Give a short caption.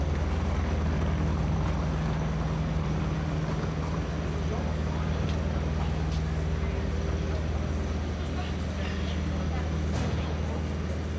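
City street ambience.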